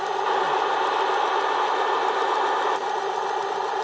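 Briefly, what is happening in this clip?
Airsoft tank running.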